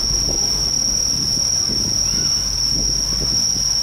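Crickets trilling steadily in one unbroken high tone, over a low, even outdoor rumble.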